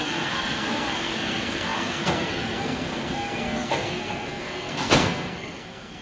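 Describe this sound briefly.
E231-series commuter train standing at the platform with its equipment running steadily, a couple of sharp clicks.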